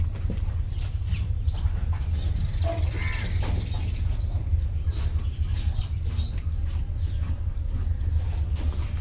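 Birds calling now and then over a steady low rumble, with soft clicks and scrapes from knives and hands working a beef carcass.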